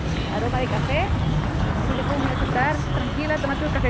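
Busy street ambience: people's voices talking over a steady low rumble of passing traffic.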